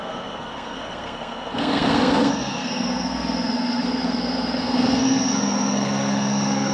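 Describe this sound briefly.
1986 Champion 740 grader's six-cylinder Cummins diesel running with a high whine.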